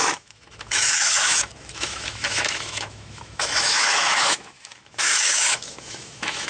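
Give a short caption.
Kershaw Knockout folding knife slicing through a sheet of newspaper.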